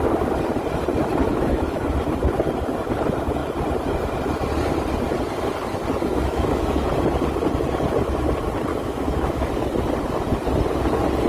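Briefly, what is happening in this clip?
Engine of a road vehicle running steadily while it drives slowly along a road, with a low hum and road noise.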